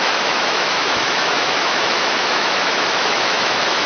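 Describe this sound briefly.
Very heavy rain falling in a steady, even hiss that does not change.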